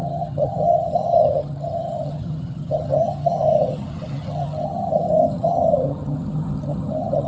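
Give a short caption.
Spotted doves cooing over and over, in short phrases of two or three coos with only brief pauses between them, over a steady low rumble.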